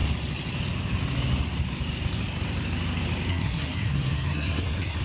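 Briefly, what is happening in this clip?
Harley-Davidson motorcycle's V-twin engine running with a pulsing low rumble, loudest as the bike rides up close.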